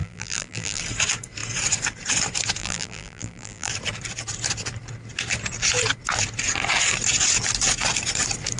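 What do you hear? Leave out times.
Paper rustling and crinkling in irregular bursts with short pauses, as folded card flaps are opened and paper slips are handled and unfolded.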